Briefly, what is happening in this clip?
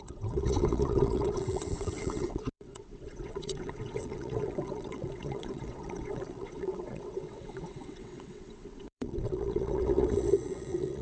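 Scuba regulator breathing heard underwater.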